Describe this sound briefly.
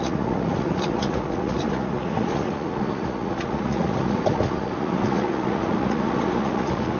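Tyre and road noise heard inside a Tesla electric car's cabin, steady and rising a little as the car speeds up on the highway.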